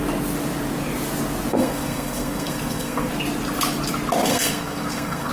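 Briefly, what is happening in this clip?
Scattered clinks and knocks of hand-drip coffee gear being handled on a wooden counter: a stainless kettle set down, and a ceramic dripper and glass server moved about.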